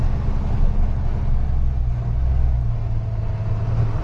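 Truck's diesel engine running steadily as a low drone while the truck pulls uphill, with its engine note shifting about two and a half seconds in.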